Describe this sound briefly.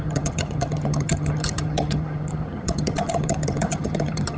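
Typing on a computer keyboard: a run of irregular keystroke clicks, over a faint steady low hum.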